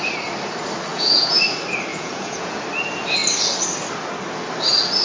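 A small bird chirping several times in short high calls over a steady faint hiss.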